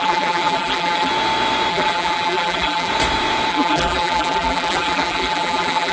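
NuWave induction wok base running on high heat: its cooling fan hissing with a steady high whine over it. A few light knocks near the middle.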